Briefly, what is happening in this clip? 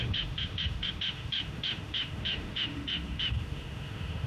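A frog calling.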